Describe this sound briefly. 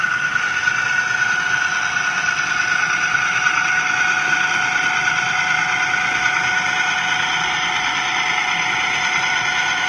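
HO-scale model diesel locomotive running along the track pulling a string of tank cars.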